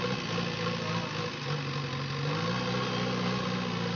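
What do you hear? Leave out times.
JCB 3DX backhoe loader's diesel engine running under working load while the machine drives and handles sand with its front loader bucket. The engine note rises and falls several times as it is revved and eased off.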